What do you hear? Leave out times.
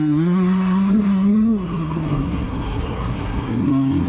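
Yamaha YZ125 two-stroke dirt bike engine revving up and down over and over while being ridden, its pitch climbing and dropping again and again with the throttle and gear changes.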